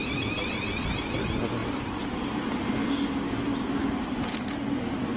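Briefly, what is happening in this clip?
Thameslink Class 700 electric multiple-unit train at the platform, its equipment giving a steady low hum.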